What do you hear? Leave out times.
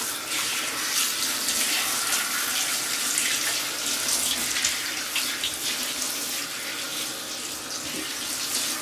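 Handheld shower head spraying water steadily over a cat and onto a plastic shower tray, rinsing off shampoo.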